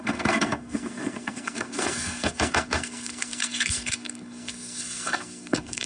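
Small plastic toys and props being handled in a plastic dollhouse: scattered clicks, taps and rustling, with a quick run of sharp clicks about two and a half seconds in and one more click near the end.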